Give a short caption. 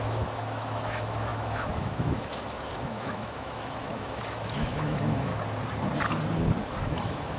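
Two dogs play-fighting on grass: scuffling with sharp clicks and knocks now and then, and a few brief dog noises. A low steady hum comes and goes in the background.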